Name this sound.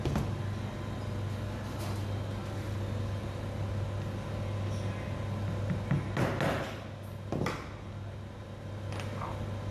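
mallet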